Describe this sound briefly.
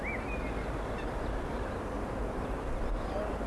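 Wetland ambience: a steady low hum of the distant city.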